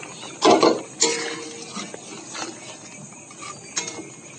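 Metal clanks of a spatula and container knocking against a metal kadai as fried fish are added to the curry: two sharp knocks under a second in, then a third a little later that rings briefly, followed by a few light taps.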